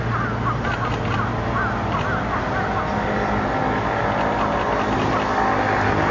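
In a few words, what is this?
traffic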